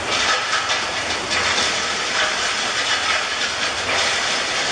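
Steam locomotive working hard as the train approaches, giving loud irregular exhaust chuffs and hissing steam.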